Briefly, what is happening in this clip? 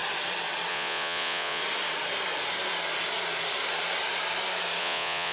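Diesel pickup trucks pulling a weighted sled at full throttle, loud and steady.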